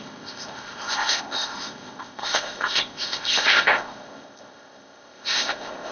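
Pages of a picture book being handled and turned: soft rustles and brushes of paper, the loudest a little under three and a half seconds in, then a pause of about a second and one more rustle near the end.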